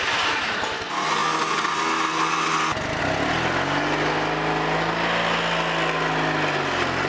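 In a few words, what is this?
car engine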